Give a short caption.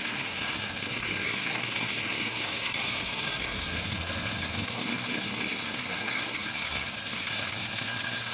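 OO gauge model locomotive (an N2 tank engine) running along the track, its small electric motor and gears giving a steady high whirr with a low rumble from the wheels on the rails.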